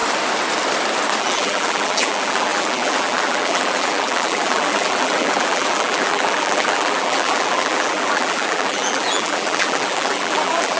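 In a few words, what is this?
rain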